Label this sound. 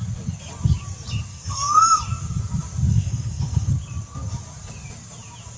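bird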